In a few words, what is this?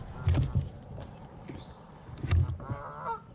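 geese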